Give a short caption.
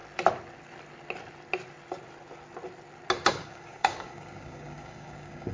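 Wooden spoon stirring minced chicken and parsley in a stainless steel pot, with irregular knocks and scrapes against the metal. A faint sizzle runs underneath.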